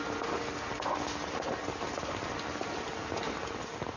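Steady rain falling, with scattered sharp drips and taps.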